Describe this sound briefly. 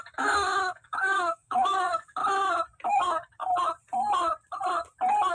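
A rail calling.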